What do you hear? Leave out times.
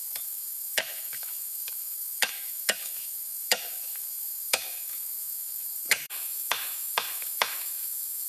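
Cleaver blade chopping into a wooden branch.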